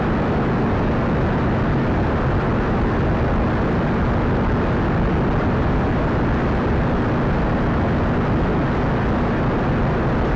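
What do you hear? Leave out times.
Motorcycle riding at highway speed: loud, constant wind rush over the microphone with the engine running steadily underneath as a low hum.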